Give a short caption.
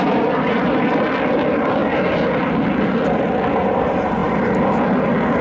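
Hawker Hunter jet flying past, its jet engine giving a steady rushing noise with a faint whine that holds level.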